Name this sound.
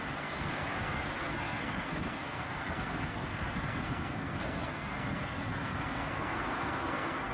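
fire engine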